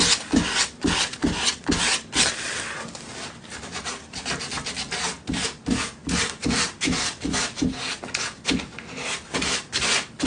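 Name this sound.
sanding sponge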